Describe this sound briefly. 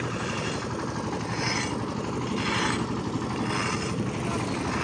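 An engine idling steadily, with a fine, even low throb. A few short hissing bursts come and go over it.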